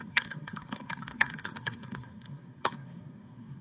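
Computer keyboard keys being typed in a quick run of clicks that thins out near the end, over a faint low steady hum.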